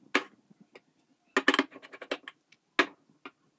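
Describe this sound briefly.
Irregular light clicks and taps, some in quick little clusters, of a wooden stirring stick against a metal portafilter basket as espresso grounds are stirred and levelled.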